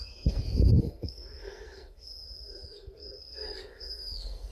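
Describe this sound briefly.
Birds calling: a long series of short, high whistled notes, some slurring down and some rising.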